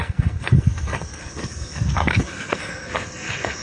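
Footsteps on stony, rubbly ground and dry grass: irregular crunching steps with low thuds, several a second, with a louder crunch about two seconds in.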